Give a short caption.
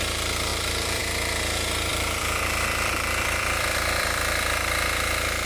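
KisanKraft 350D mini power tiller's small diesel engine running steadily under load while its rotary tines churn the soil.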